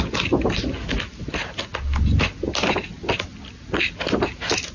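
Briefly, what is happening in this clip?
Pages of a large paperback colouring book being flipped one after another: a faint, irregular run of paper flicks and rustles.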